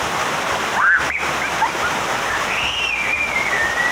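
Stream water rushing over rocks in a steady, even rush. Two thin whistles sound over it: a short rising one about a second in, and a longer one that slides slowly down in pitch in the second half.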